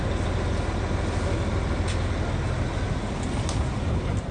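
Heavy diesel engine of a wheel loader running steadily close by, with a few short clicks over it.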